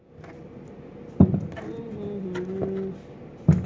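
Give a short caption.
Large kitchen knife chopping through raw pumpkin onto a cutting board: about ten sharp chops at uneven intervals.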